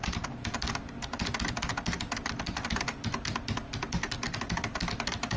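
Computer keyboard typing: rapid, irregular key clicks that stop suddenly just before the end.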